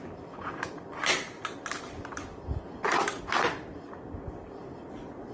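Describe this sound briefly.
Hard plastic clacks from a QWK Challenger Mk III foam-dart blaster being readied.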